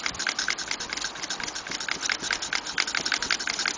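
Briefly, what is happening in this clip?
Antique Willcox & Gibbs chain-stitch sewing machine turned by its handwheel.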